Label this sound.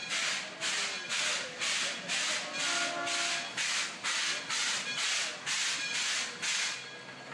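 steam locomotive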